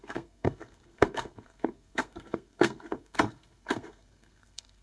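Homemade PVA-glue slime being kneaded and stretched by hand in a plastic tub: a quick, irregular run of sharp wet clicks and slaps that stops about four seconds in.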